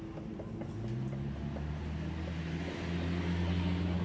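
A steady low mechanical hum with a hiss that grows louder toward the end.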